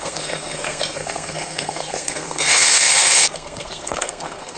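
Hot mustard oil and fried garlic poured into cooked lentil dal as a tempering (baghar): a loud sizzle about two and a half seconds in, lasting about a second and cutting off sharply. Before it, the garlic crackles faintly in the oil; a single sharp click follows.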